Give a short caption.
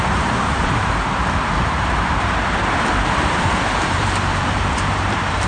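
Steady rushing outdoor noise, picked up by a handheld camera carried on a run.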